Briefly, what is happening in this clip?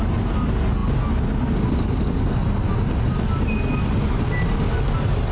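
Small motorcycle riding in slow traffic, heard through a helmet-mounted microphone: a loud, steady rumble of engine and wind noise.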